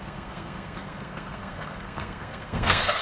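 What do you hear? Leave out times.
Standing NS ICM 'Koploper' electric multiple unit humming steadily at the platform.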